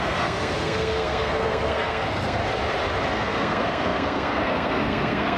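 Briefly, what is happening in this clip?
Jet airliner on its landing approach passing close by, a steady roar of engines and rushing air.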